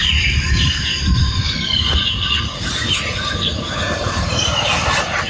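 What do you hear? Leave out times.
Outdoor ambience: scattered short chirping calls and a steady high insect drone over a low rumble, with a few soft clicks.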